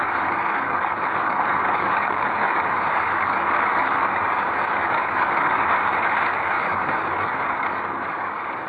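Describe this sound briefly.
Steady rush of wind and tyre noise from a moving car, picked up by a camera mounted outside on the car's body.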